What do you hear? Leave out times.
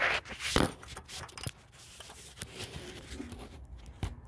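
Close handling noise of scraping, rustling and clicks.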